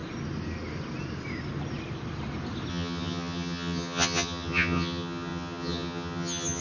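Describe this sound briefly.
Outdoor ambience: birds chirping here and there over a steady low background rumble.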